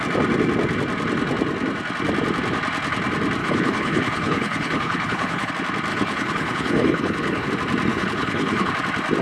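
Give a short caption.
Single-cylinder diesel engine of a two-wheel walking tractor running steadily with a rapid knocking beat. The tractor is bogged in deep paddy mud with a loaded rice trailer behind it.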